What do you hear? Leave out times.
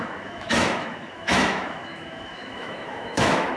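Boxing gloves landing punches with sharp smacks on the sparring partner's padded gloves, about ten blows.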